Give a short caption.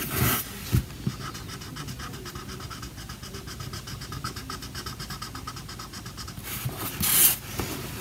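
Felt-tip marker rubbing on paper as a drawing is coloured in, faint.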